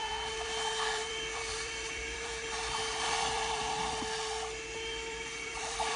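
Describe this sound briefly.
THISWORX 12-volt handheld car vacuum with a crevice tool running steadily, a constant motor whine over the hiss of rushing air, as it sucks sand and dried powder out of a cup holder.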